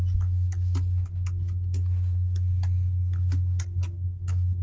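Computer keyboard keys clicking irregularly, about three a second, over a steady low electrical hum on the call audio.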